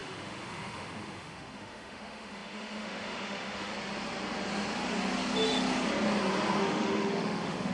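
Road traffic with a vehicle engine passing, swelling from about four and a half seconds in and easing off near the end.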